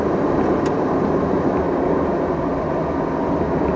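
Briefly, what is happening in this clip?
A car's engine and road noise heard from inside the cabin as it accelerates.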